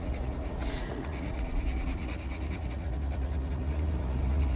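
Wax-based Prismacolor colored pencil scratching and rubbing on coloring-book paper as a leaf is shaded in green, over a steady low hum.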